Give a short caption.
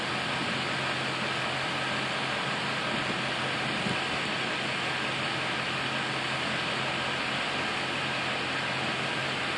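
Steady mechanical hum and hiss, unchanging for most of the time.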